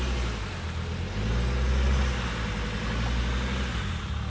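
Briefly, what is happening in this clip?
A motor vehicle's engine running.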